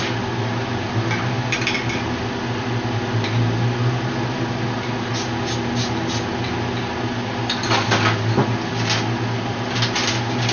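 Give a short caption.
Aerosol spray paint cans hissing in many short bursts.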